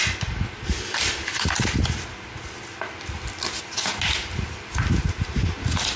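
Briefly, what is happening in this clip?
Plastic wrapper of a Samyang Hot Chicken Flavor Ramen packet crinkling and rustling in irregular bursts as it is handled by hand, with a few sharper crackles and knocks.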